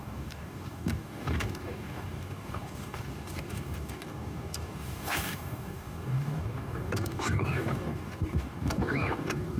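Angler handling a spinning rod and reel on a bass boat deck: scattered clicks and knocks, and one brief whoosh about halfway through as the rod is cast. Near the end come clustered knocks and short squeaks.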